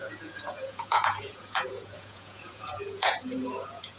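Small screwdriver clicking against the terminal screws and plastic body of a bulb holder as a wire is fastened: a few light, sharp clicks, two close together about a second in and another a little after three seconds.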